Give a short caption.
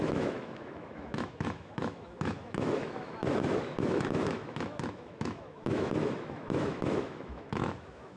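Zena Nr. 1 consumer firework cake firing a long string of shots, each a sharp pop or bang as small coloured bursts break overhead.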